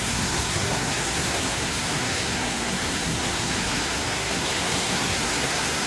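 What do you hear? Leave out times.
Heavy rain pouring down onto flooded pavement and standing water, a steady hiss that changes level abruptly several times.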